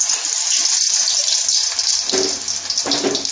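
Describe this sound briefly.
Battered pumpkin flower fritter deep-frying in hot mustard oil in a kadai.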